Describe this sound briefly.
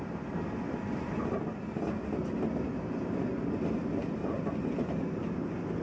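Kintetsu 1233 series electric train running along the line, heard from the front of the train: a steady running noise of wheels on rail with the train's motors, with a few faint clicks.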